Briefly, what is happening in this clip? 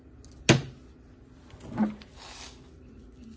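Kitchen handling sounds.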